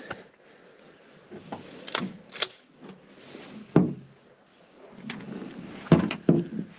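Gear being rummaged through in a pickup truck bed: rustling, broken by several knocks and clunks. The loudest come about four and six seconds in.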